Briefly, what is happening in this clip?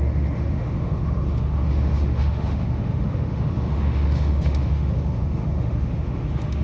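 Steady low outdoor rumble.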